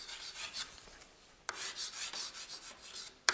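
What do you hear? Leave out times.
Chalk writing on a chalkboard: scratching strokes as letters are formed, with a few sharp taps of the chalk against the board.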